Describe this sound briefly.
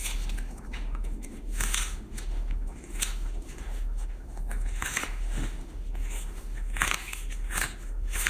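Baby macaques biting and chewing an ear of corn.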